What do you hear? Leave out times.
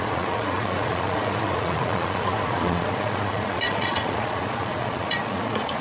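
A paintbrush clinking against the rim of a jar.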